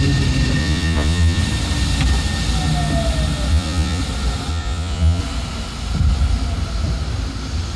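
Eidan 7000 series chopper-controlled subway car heard from inside while running: a low rumble of wheels and running gear with faint steady whines and a short falling tone, the sound easing off as the train slows.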